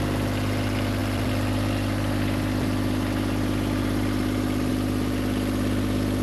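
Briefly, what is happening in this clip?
Yanmar 3YM30 three-cylinder marine diesel inboard engine running steadily, heard loud through the open engine-room hatch.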